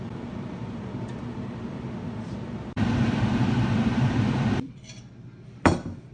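A steady mechanical hum, like a kitchen fan or appliance, steps abruptly louder about halfway through and then drops away. Near the end comes one sharp clink of glass.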